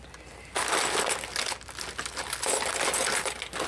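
Hands rummaging through packaged craft embellishments: plastic packaging crinkling and rustling in uneven spurts from about half a second in, with a few sharp clicks of small pieces knocking together.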